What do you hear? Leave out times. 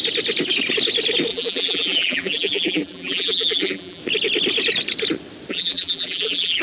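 Black stork nestlings calling almost without pause.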